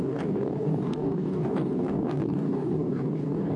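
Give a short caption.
Steady loud rumble of riding a bicycle on a paved road, picked up by a handlebar-mounted camera as wind on the microphone and road noise.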